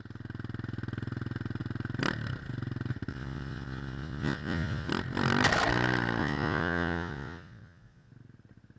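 KTM 250 enduro dirt bike engine running, with a few sharp cracks. Near the middle it is revved, its pitch rising and falling, before dropping to a much quieter running sound.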